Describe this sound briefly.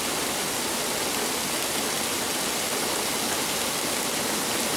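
Steady rain falling on open water and reeds: an even hiss that holds the same level throughout.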